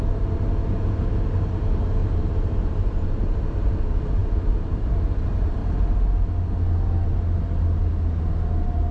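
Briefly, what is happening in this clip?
A car driving along a city street: a steady low rumble of engine and road noise.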